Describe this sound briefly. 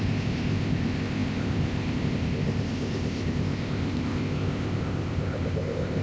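Steady drone of dense motorbike and scooter traffic on a city street, engines and tyres blending into one continuous rumble.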